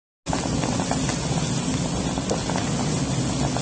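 Laboratory gas burner flame running with a steady hiss and low rumble under a paper cup of water being heated toward a boil, with a few faint ticks. It starts abruptly about half a second in.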